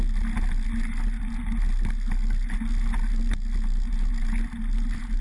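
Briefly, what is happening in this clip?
Mountain bike rolling over a gravel dirt track, heard through a bike-mounted camera: a loud, steady rumble of knobby tyres on loose stones, with frame vibration and wind on the microphone.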